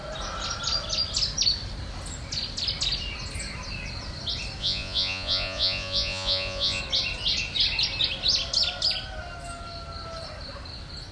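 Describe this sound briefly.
Songbirds calling.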